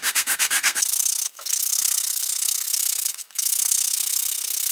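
Wooden block cut from a 2x4 rubbed against sandpaper on a hand sanding block: about a second of quick short strokes, then longer steady rubbing with two brief breaks. The rubbing stops abruptly about four and a half seconds in.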